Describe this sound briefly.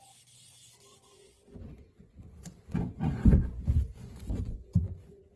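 Aerosol spray adhesive hissing from the can in long bursts onto the felt backing of a carpet panel, with a few short breaks.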